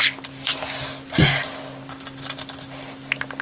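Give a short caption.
Sped-up handling of makeup: a few sharp clicks and taps from an eyeshadow palette and brush.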